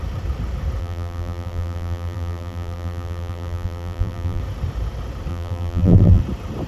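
Diesel train approaching slowly, its engine a steady low rumble. About six seconds in, a short gust of wind hits the microphone.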